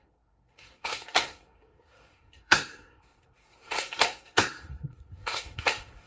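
BB gun firing and being worked: a string of about eight sharp cracks, some coming in quick pairs, with short quiet gaps between them.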